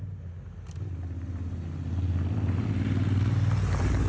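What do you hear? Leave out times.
Adventure motorcycles riding past one at a time on a gravel track, three passes. Each engine grows louder as the bike nears and drops in pitch as it moves away.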